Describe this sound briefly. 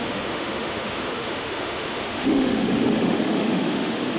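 Heavy rain falling in a thunderstorm, with rolling thunder.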